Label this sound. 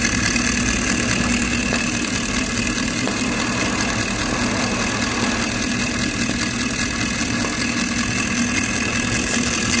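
Stirling engine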